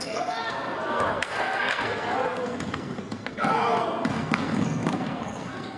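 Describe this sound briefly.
A basketball bouncing on a hardwood gym floor amid voices of players and spectators, in a large, echoing gym.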